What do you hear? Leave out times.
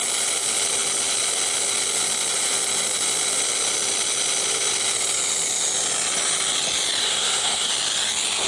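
TIG welding arc on stainless steel plate hissing steadily while a seam weld is run along the edge of the joint, from an Everlast PowerPro 164i inverter welder.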